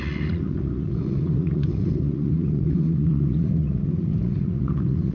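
Steady low hum of a boat's electric trolling motor running, with a few faint ticks.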